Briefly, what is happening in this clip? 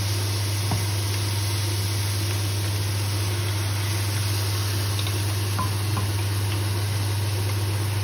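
Marinated pork belly pieces frying with onions in a pot, a steady sizzle over a constant low hum, with a few light clicks of a metal spoon against the pot and bowl.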